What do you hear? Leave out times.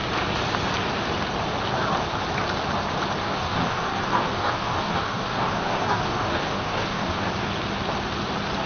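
Steady, even outdoor background hiss with a few faint ticks, and no clear single source standing out.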